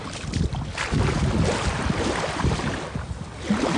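Small waves washing gently onto a sandy shoreline, with wind gusting on the microphone.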